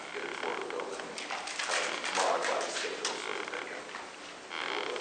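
Indistinct, low voices in a meeting room, with a burst of sharp clicks and rustling about two to three seconds in.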